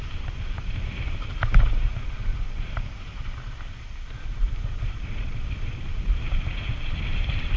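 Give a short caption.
Santa Cruz Nomad full-suspension mountain bike descending a dry dirt singletrack: tyre noise on the dirt with frequent sharp clicks and rattles from the bike over bumps.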